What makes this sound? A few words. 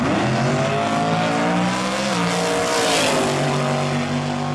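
race car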